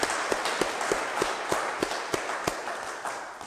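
A group of people applauding, with a few louder single claps standing out in the patter; the applause dies away near the end.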